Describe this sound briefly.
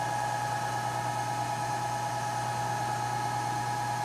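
Milling machine spindle motor running steadily: an even hum with a few steady higher tones and no change in speed.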